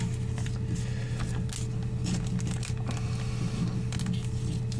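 A trading card being slid into a clear plastic sleeve by gloved hands: soft crinkling of plastic with a few sharp little clicks, twice standing out, about a second and three quarters and about three seconds in. A steady low electrical hum runs underneath.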